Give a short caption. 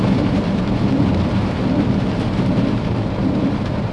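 Heavy rain falling on a truck's windshield and body, heard from inside the cab while driving, with the engine's low steady hum and tyres hissing on the wet road.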